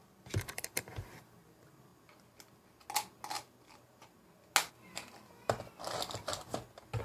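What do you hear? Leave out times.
Irregular light clicks and taps from hands handling a small object close to the microphone.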